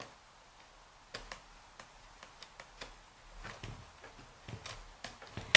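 Small, irregular clicks and ticks of a mini screwdriver turning a tiny screw into a plastic toy's battery cover, with one louder knock near the end.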